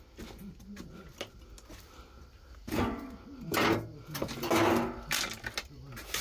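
A person clambering over loose brick rubble and debris: small scuffs and clicks, then several loud scraping, crunching bursts in the second half.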